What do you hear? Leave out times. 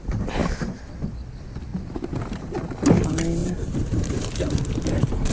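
Knocks and rattles of gear against the hull of a small aluminium boat, over a steady low rumble of wind on the microphone.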